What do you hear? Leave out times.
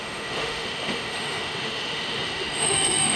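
Narrow-gauge steam train coasting slowly into a station on a curve: a faint rolling of wheels on rail with a thin, steady squeal from the wheels.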